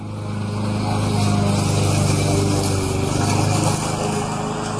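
A small engine running steadily.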